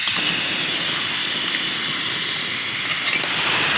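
Jetboil backpacking stove's canister gas burner running with a steady hiss. A sharp click comes at the start and a few light clicks come shortly before the end.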